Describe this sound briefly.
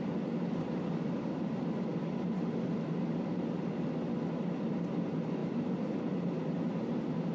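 Steady cabin noise inside an Airbus A319 taxiing on the ground: a low rumble from the jet engines at idle and the rolling aircraft, with a faint steady hum.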